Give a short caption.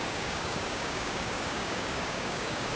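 Steady loud static hiss on the audio channel of the analog FPV video receiver in a Fat Shark Dominator2 headset.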